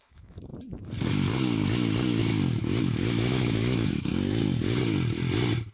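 StompR 140cc pit bike's single-cylinder four-stroke engine revved hard for about five seconds, its pitch rising and falling again and again, then cut off abruptly.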